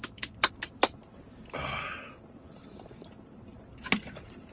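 A quick run of sharp crinkles and clicks in the first second, a short rustle about two seconds in, and another sharp crinkle near the end: food packaging and a thin plastic water bottle being handled.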